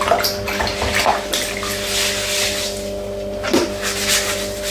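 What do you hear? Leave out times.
Washing up by hand in a stainless steel sink: soapy water sloshing and splashing, with plastic plates knocking and being scrubbed with a sponge.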